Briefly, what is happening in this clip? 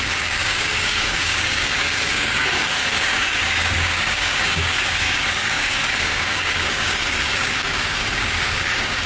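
Boiled cabbage, potatoes, peas and fried fish head sizzling in a frying pan with oil and being turned with a metal spatula.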